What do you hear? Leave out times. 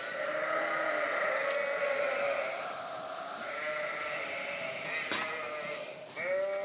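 Lambs and ewes bleating, many calls overlapping with no pause.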